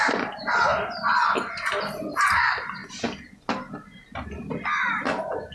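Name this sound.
chewing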